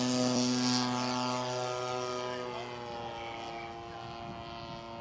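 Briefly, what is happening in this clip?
Radio-controlled Edge 540 aerobatic model airplane taking off, its motor and propeller running at full power.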